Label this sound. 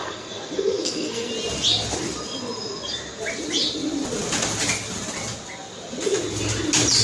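birds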